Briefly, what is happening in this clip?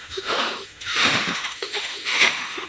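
A utensil scraping and knocking against a cooking pot as melted butter is added to crushed-Oreo brownie batter and mixed in, in irregular strokes.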